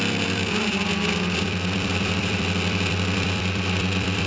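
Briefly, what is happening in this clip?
Quadcopter drone's electric motors and propellers buzzing steadily, close to the microphone; the pitch dips and rises again several times as the motors change speed.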